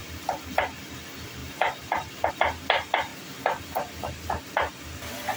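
Kitchen knife chopping garlic on a cutting board: a run of short sharp knocks, a couple at first, then about four a second, stopping near the end.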